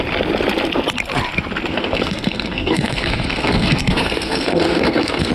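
Mountain bike rolling over a rough dirt trail, its frame and chain rattling, with many sharp knocks from the bumps and a steady rumble of wind on the microphone.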